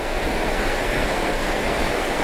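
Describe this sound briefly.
Ocean surf washing in around the shallows and breaking, a steady loud rush of water close to the microphone.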